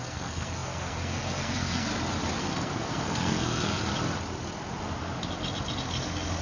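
Road traffic: a car, an SUV, passing close by on the road, its tyre and engine noise swelling to a peak about three seconds in and then fading.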